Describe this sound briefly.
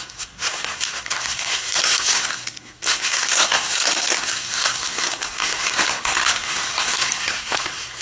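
Padded paper mailer envelope being torn open and crumpled by hand, crackling and crinkling in irregular bursts.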